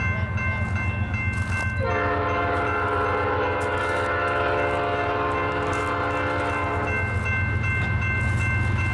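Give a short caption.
Norfolk Southern diesel locomotive's air horn blowing the grade-crossing signal as it approaches: two long blasts, a short one, and a final long one, over the steady ringing of the crossing bell.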